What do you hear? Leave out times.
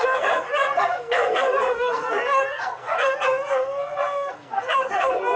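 Hunting dogs howling and baying together: several long, wavering calls overlapping one another, with short yips between them.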